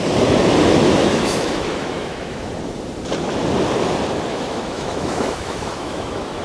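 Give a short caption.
Surf breaking on a sandy beach: waves crash and wash up the sand.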